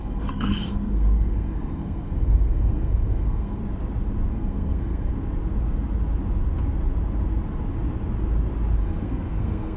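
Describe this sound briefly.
Steady low road rumble of a car driving on a highway, heard from inside the cabin: engine and tyre noise.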